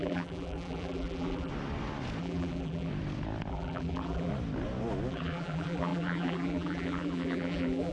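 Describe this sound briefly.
KTM SX 250 two-stroke motocross engine ridden hard, its revs climbing and dropping back over and over as the throttle is opened and shut around the track.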